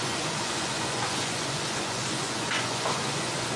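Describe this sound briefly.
Steady hiss and bubbling of cooking on a gas stove: a pot of water at a rolling boil beside a pan of ground beef frying.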